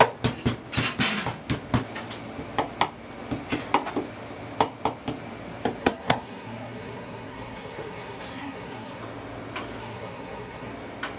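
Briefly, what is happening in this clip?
A kitchen knife knocking quickly and irregularly on a plastic cutting board as raw pork loin slices are scored and tenderized for cutlets.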